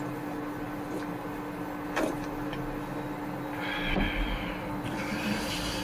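A few sharp knocks, the loudest about four seconds in, and a short hiss near six seconds, over a steady low hum.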